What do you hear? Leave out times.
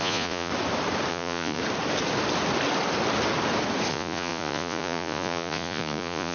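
Floodwater rushing steadily past, with irregular splashing from rubber boots wading through it.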